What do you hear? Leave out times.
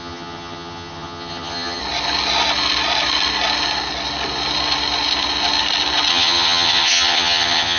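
A WEN wet grinder's water-cooled stone grinds a scissor blade held in a scissor jig, a scraping hiss over the motor's steady hum.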